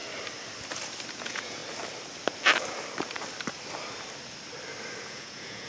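Soft rustling and scattered light crackles and taps from a mushroom being cut free and handled and from movement through leaf litter and grass.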